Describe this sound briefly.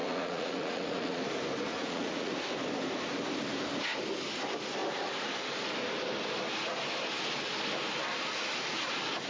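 High-pressure jet cleaning dirt out.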